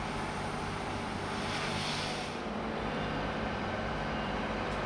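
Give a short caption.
Steady drone of construction plant engines running, with a low hum.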